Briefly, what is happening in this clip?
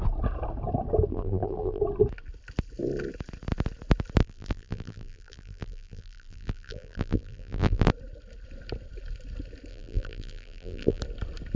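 Underwater sound picked up by an action camera's microphone while submerged.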